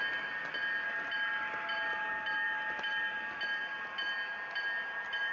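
A 3-rail O scale model locomotive's onboard sound system ringing its bell, starting about a third of half a second in and striking a little under twice a second, over the running noise of the model train on its track.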